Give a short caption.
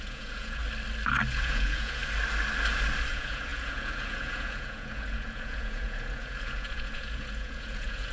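Land Rover Freelander 2 SD4 diesel driving over a dirt off-road track, heard from a camera mounted outside on the front wing, with gusting wind rumble on the microphone.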